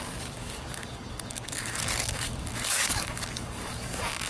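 Crinkling and rustling of a Jeep soft-top upper door's fabric skin and clear vinyl window being rolled back and pulled off its metal frame, with a louder rustle about three seconds in.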